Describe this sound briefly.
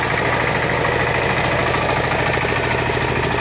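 Power tiller's single-cylinder diesel engine running steadily, a constant low hum with a dense mechanical clatter.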